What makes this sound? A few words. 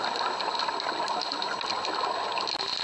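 diver bubbles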